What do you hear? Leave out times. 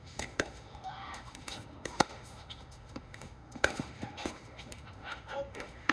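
Pickleball paddles striking a hard plastic pickleball during a doubles rally.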